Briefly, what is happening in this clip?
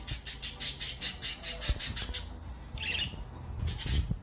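Budgerigar chattering.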